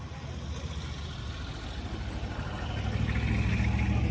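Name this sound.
vehicle engine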